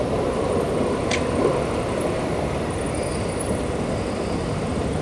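Steady low outdoor background rumble, with a single short click about one and a half seconds in.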